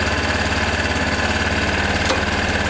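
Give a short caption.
Chinese Bashan 250 ATV engine idling steadily.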